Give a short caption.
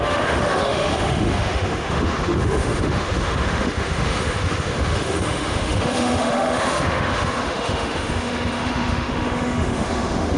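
Diesel engine of a Mack McNeilus front-loader garbage truck running as the truck drives slowly through the lot, a steady rumbling drone.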